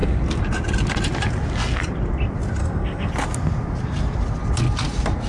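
Scattered clicks, clinks and knocks of a bike-to-trailer tow hitch being handled where a folding bike couples to a sailboat's bow, the loudest a knock about four and a half seconds in, over a steady low rumble.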